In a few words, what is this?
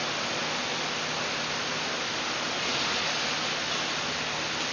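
background noise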